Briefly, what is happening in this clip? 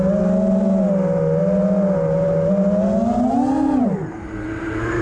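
FPV quadcopter's brushless motors and propellers whining at a steady pitch, heard from a camera on the quad.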